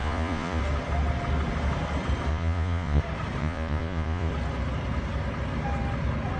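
Heavy engine idling steadily with a low rumble.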